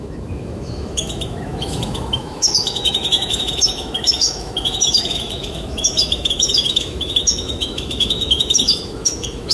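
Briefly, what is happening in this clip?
European goldfinch calling.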